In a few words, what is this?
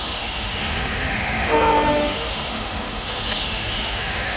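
train horn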